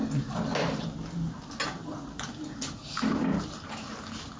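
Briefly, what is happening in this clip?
Close-up eating sounds: chewing chicken by hand.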